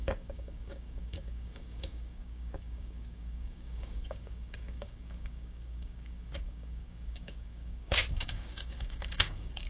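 Small clicks and taps of a plastic chainsaw pull-starter housing and its coiled recoil spring being handled and pressed into place, with two louder sharp clicks about seven and a half and nine seconds in.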